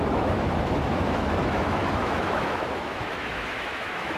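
Steady rushing outdoor noise with no distinct events. It swells in at the start and eases slightly near the end.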